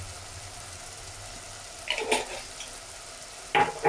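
Watery mussel and tomato sauce simmering and bubbling in a clay pot, with a soft click about two seconds in and two sharp clicks near the end.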